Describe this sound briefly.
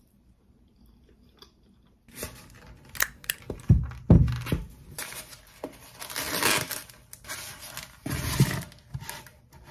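Plastic wrap crinkling and tearing, and ground beef being scraped off a foam meat tray into a glass mixing bowl.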